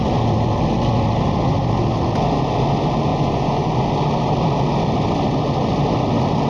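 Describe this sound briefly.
Truck-mounted crane's engine running steadily as the crane holds and lifts the ship's mast, a constant low hum with no pauses.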